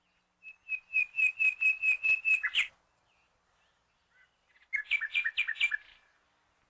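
A bird chirping: a quick run of about ten repeated high chirps, roughly four a second, then after a pause of about two seconds a shorter run of about five sharper chirps.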